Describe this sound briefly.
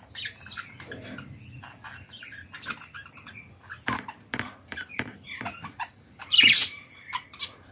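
Budgerigars in an aviary: soft scattered chirps.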